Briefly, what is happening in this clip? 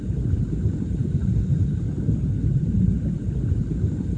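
Steady low rumbling water noise with no pitched calls.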